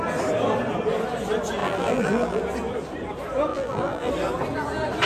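Crowd of spectators chattering, several voices overlapping in a large, echoing hall, with a brief sharp sound near the end.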